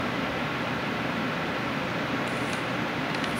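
Steady low hiss of room tone, with a couple of faint light clicks as the steelbook case is handled.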